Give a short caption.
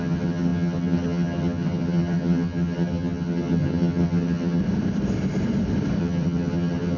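Boeing 737-800's CFM56 jet engines at taxi power, heard inside the cabin as a steady hum and rush with a few faint whining tones.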